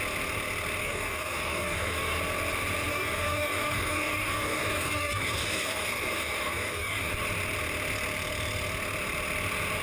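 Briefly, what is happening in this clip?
Go-kart engine running at racing speed, heard from the driver's helmet camera, its pitch rising and falling as the kart accelerates and slows through the corners.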